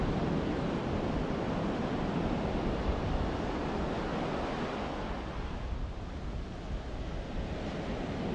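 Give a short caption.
Ocean surf breaking and washing up the beach.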